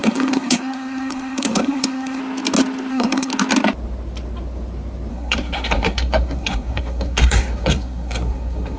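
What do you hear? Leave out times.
LEGO Technic plastic parts clicking and snapping as pieces are pressed together and fitted by hand, a rapid, irregular run of sharp clicks.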